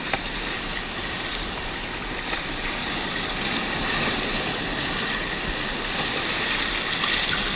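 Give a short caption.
Sea kayak being paddled through choppy sea: a steady rush and slosh of water along the hull and paddle blades, with a few brief louder splashes.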